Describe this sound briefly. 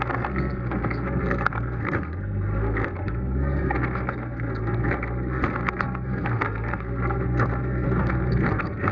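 Polaris RZR side-by-side's engine running at low trail speed.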